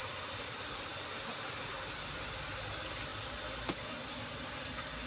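Steady high-pitched insect drone: one constant shrill tone with a fainter, higher one above it, with a single soft click about three and a half seconds in.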